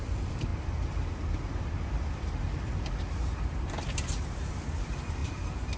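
Motorhome driving on the road: a steady low rumble of engine and tyre noise heard from inside the cab.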